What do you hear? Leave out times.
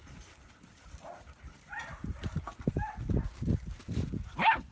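Puppies barking in play.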